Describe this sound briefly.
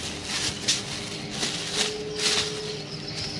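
Thin plastic bag crinkling and rustling as it is handled, with a few sharp crackles, over a steady low background hum.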